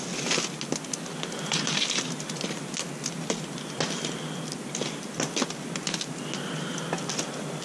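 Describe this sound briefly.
Wood campfire crackling.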